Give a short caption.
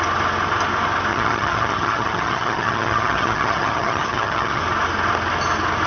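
Diesel engine of heavy equipment idling steadily, an even hum that does not change speed.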